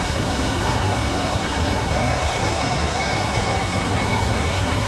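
Steady car-cabin noise from a car creeping in slow traffic: a low engine and road rumble with an even hiss. A faint steady high whine joins about two seconds in.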